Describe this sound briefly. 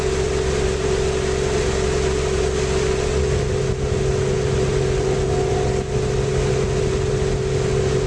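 Zanussi ZWF1421W washing machine spinning, heard from inside its drum: the motor and drum give a loud, steady whine and hum at a constant speed.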